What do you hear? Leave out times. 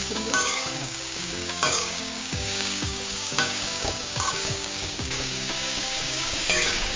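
Sliced green capsicum and onion sizzling in hot oil in an aluminium kadhai, stirred and tossed with a slotted spatula that scrapes against the pan again and again.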